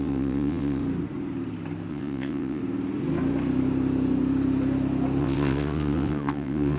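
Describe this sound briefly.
Hyster forklift engine running steadily.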